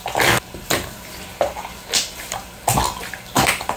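Opaque white slime being kneaded and pressed by gloved hands: wet squishing, with irregular squelches and small air pops a few times a second.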